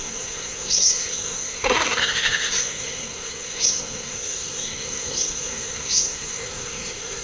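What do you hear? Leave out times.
Nature ambience of short, high bird chirps, scattered irregularly over a steady high tone.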